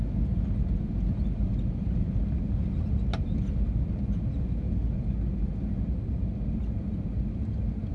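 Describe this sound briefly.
Cabin noise of an Airbus A320neo with CFM LEAP-1A engines landing and rolling out on the runway, heard from a window seat: a steady low rumble of engines, airflow and wheels.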